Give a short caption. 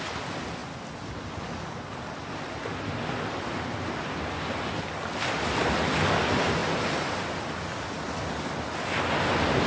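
Ocean surf.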